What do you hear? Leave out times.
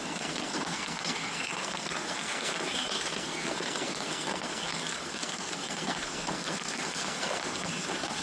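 Light rain and drips pattering on a tarp overhead: scattered sharp drop ticks over a steady soft hiss.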